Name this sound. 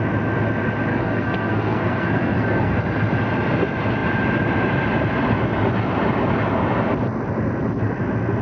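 cat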